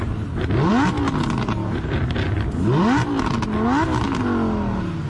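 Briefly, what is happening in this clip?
Lamborghini Huracan LP610-4's V10 and Audi S7 Sportback's twin-turbo V8, both on catless valved Fi Exhaust systems, revved again and again while standing still, each rev sweeping up in pitch and dropping back.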